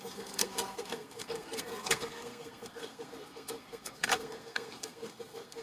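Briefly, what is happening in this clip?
Scissors snipping through a plastic water jug.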